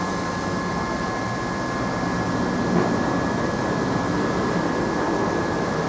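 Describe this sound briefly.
Steady fan noise with two faint, constant high whining tones running under it.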